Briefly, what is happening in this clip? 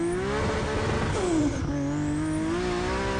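Big-single-turbo Toyota Supra 2JZ straight-six at hard acceleration, its note climbing through the gears with sharp breaks at three upshifts. A high turbo whistle rises and holds through each pull.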